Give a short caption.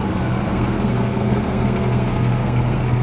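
Cummins ISB inline-six turbo diesel in a medium-duty dump truck idling steadily.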